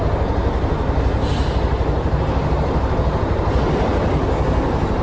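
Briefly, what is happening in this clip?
Motorcycle engine idling steadily close to the helmet-mounted microphone, an even, rapid pulsing.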